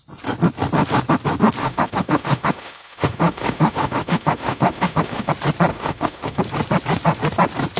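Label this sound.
hand saw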